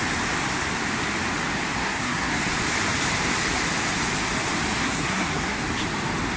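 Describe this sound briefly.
Steady noise of surf breaking on the beach, with wind rumbling on the microphone.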